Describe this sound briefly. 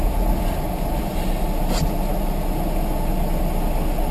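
A car driving along: a steady low rumble of road and engine noise.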